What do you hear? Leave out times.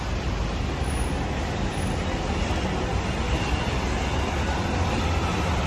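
Street traffic.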